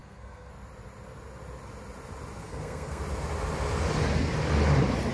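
TurboStar diesel multiple unit approaching and running past along the platform. Its low rumble and the rush of its passing build steadily to a peak about five seconds in.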